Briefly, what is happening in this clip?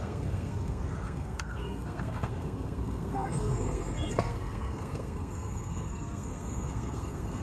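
Pav buns toasting in butter in a frying pan, with a metal knife clicking and scraping against the pan, over road traffic and background voices.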